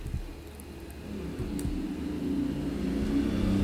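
A low rumble from an unseen background source, with a faint hum that grows stronger toward the end. Two faint clicks, about one and two seconds in, fit keyboard presses paging through router output.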